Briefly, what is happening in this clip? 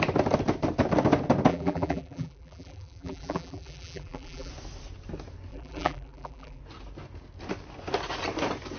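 Cardboard toy box and clear plastic blister tray being handled and opened.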